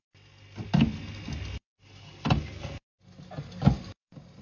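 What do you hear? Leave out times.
Plastic drink bottles being set down one by one in a mini fridge: a sharp knock each time a bottle lands.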